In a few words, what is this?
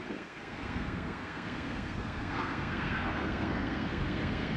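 jet engine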